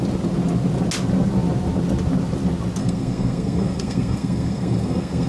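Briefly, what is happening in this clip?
Open wood fire or coals burning: a steady low rumble with scattered sharp crackles and pops.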